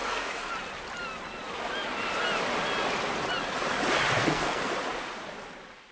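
Ocean surf washing in, a steady rush that swells about four seconds in, with short chirps over it; it fades out near the end.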